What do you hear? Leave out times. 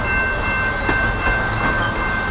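Freight-type train cars rolling past with a steady low rumble, and a thin high-pitched tone held throughout.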